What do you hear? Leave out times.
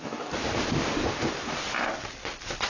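Plastic bubble wrap being squeezed and crumpled in the hands.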